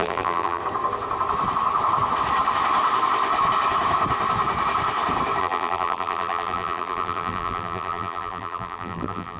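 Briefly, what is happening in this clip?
An express passenger train hauled by a WAP-4 electric locomotive passes close by at speed, its wheels clattering over the rail joints in a loud, steady rush.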